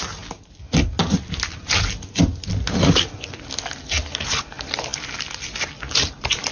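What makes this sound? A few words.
slime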